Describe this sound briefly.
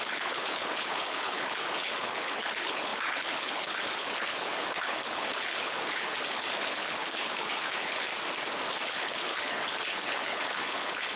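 Steady rain falling on a garden and a wet patio deck, a dense even patter of individual drops.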